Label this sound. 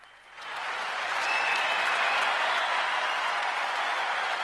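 crowd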